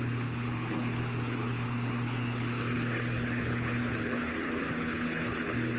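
A steady low mechanical hum with an even hiss over it; the lowest part of the hum drops out for about a second a little past three and a half seconds in, then returns.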